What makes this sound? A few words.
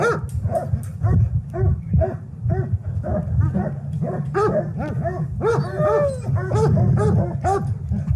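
dog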